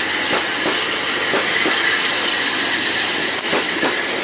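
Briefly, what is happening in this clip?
Amtrak passenger coaches rolling past close by.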